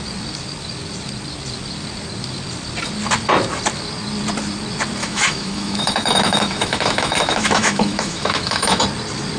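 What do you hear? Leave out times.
Sharp metal clicks and taps with several stretches of gritty scraping, as small hand tools and pins work at a sand mold in a metal flask to loosen and lift out the pattern and its plastic gating pieces.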